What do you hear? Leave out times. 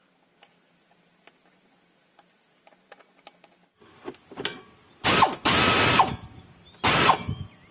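Ratchet wrench clicking in short runs as the bolts holding the front shock absorber are worked loose, with small metallic clinks of tools between.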